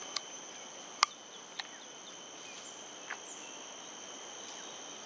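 Steady high-pitched insect drone, with a few short sharp clicks, the loudest about a second in.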